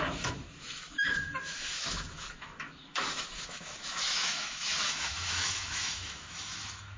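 Metal clanks and rattles of garden-tractor seat hardware being handled, with one sharp clank that rings briefly about one and a half seconds in. A rustling hiss follows, and a low steady hum comes in near the end.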